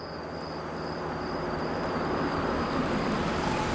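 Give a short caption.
Crickets chirring in one steady high tone while a car approaches and pulls into a driveway, its engine and tyre noise growing steadily louder.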